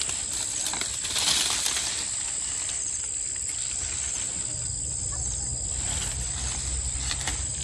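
Leaves rustling and vine stems snapping as ivy gourd (Coccinia indica) leaves and shoots are picked by hand, with a steady high tone behind it and a low rumble coming in about halfway through.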